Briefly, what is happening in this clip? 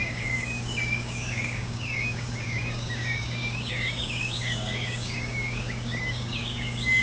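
Many small birds chirping, short overlapping calls running on without a break, over a steady low hum.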